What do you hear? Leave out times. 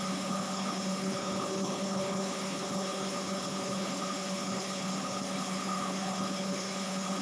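Avadh 2 HP domestic atta chakki (electric household flour mill) running steadily: a constant motor hum and whine over a high hiss, with no change in speed.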